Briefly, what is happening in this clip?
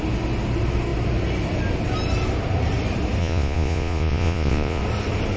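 MTR Island Line M-Train's traction motors whining as the train pulls away and picks up speed, over the rumble of the wheels on the track. Two motor tones can be heard at once, the unusual doubled motor sound of this car.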